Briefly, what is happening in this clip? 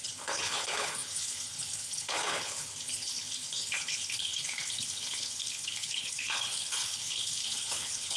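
Sliced onions frying in hot desi ghee for a tadka (bhagar): a steady crackling sizzle.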